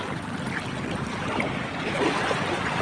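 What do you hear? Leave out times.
Small waves lapping at the shoreline and against a wooden outrigger boat's hull, with wind on the microphone and a few short high chirps.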